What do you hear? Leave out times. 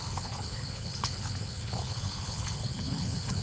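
Steady high-pitched trilling of an insect chorus, pulsing evenly, broken by a few sharp clicks.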